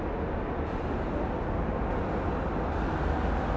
Unterbilk, Düsseldorf, Deutschland - Düsseldorf, Zollhof 11
Inside the wide, high and open, glass, steel and stone architecture. The ventilation, voices and the reverbing sounds of steps and doors in the central hall of the building.
This recording is part of the exhibition project - sonic states
This recording is part of the exhibition project - sonic states
soundmap nrw - sonic states, social ambiences, art places and topographic field recordings